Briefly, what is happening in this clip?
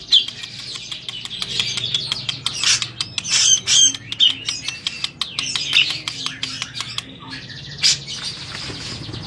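Cucak jenggot (grey-cheeked bulbul) calling over and over while bathing: runs of quick chattering notes and short trills, with brief pauses between them.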